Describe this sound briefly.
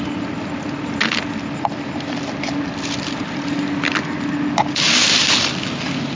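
A spoon clicking and scraping in a plastic food container while ceviche is scooped out, with a few sharp clicks and two short bursts of plastic-bag rustling. A steady low vehicle hum runs underneath.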